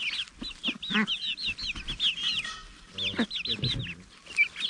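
A flock of young hens cheeping in a dense, overlapping chorus of short high peeps while feeding on cooked rice from an enamel pot. Beaks tap against the pot, and a couple of lower, coarser calls come about a second in and again a little past three seconds.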